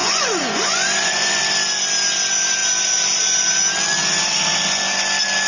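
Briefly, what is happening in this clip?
Pneumatic 4-inch angle grinder running free, a steady high whine at about 7,500 RPM, short of its rated 10,000, that sags slightly as the compressor's air pressure falls.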